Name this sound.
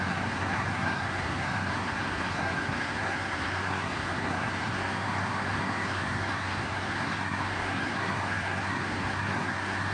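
motorcycle engine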